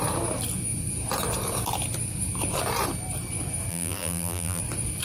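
Chewing with soft mouth sounds, broken by about five sharp clicks of a metal fork and spoon against a plastic tray.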